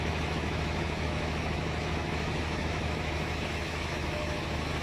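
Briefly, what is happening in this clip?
Large log band saw running as its blade cuts through a big trembesi (rain tree) log: a steady machine noise with a constant hum.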